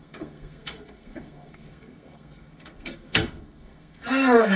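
A bedroom door shut with one sharp bang about three seconds in, after a few lighter clicks. Near the end a man's voice gives a short vocal sound that falls in pitch.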